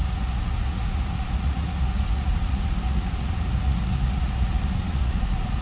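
Steady low rumbling noise with a thin, unchanging high whine over it; nothing starts, stops or changes.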